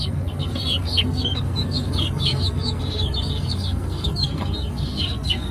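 Newly hatched Muscovy ducklings and young chicks peeping non-stop: a dense stream of short, high, downward-sliding peeps, several a second, over a low steady hum.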